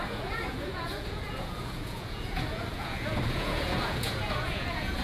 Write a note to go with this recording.
A variety of market selling voice, Traffic sound, Walking through the market